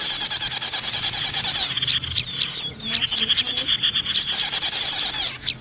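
Small songbirds giving dense, high-pitched, rapid twittering. About two seconds in it thins into separate quick sweeping chirps, and the fast twitter returns a couple of seconds later.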